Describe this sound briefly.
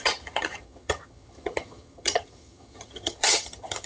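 Irregular sharp plastic clicks and knocks from the Dell 1650 projector's black plastic housing as cover panels are pressed and snapped back into place by hand.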